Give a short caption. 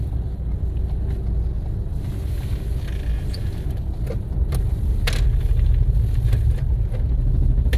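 Low rumble of a vehicle driving slowly through a ferry's vehicle deck and down its ramp, heard from inside the vehicle, with a few sharp knocks along the way.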